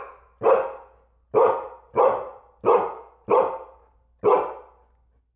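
A dog barking seven times in a row, each bark sharp at the start and trailing off over about half a second.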